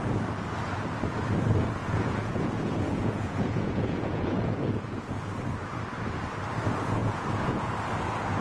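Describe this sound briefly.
Airbus A340-300's four CFM56-5C turbofans running at taxi power as the jet taxis up, a steady jet noise with a faint whine, with wind buffeting the microphone.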